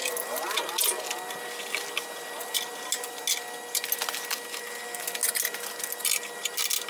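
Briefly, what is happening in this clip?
Light metallic clinks and taps, irregular and scattered, from the computer arm's steel clamp bracket and pipe as the arm is handled and swung around on its upright.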